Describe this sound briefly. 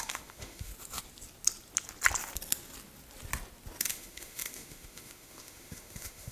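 A Samoyed biting into and chewing raw parsnip, close to the microphone: irregular crisp crunches.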